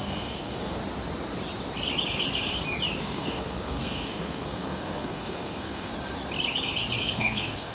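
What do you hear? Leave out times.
A steady high-pitched insect drone, like crickets.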